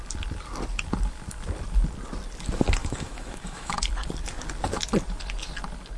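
Havanese dog gnawing and chewing a hard chew stick: irregular clicks and crunches of teeth on the chew, over a steady low rumble. It stops abruptly near the end.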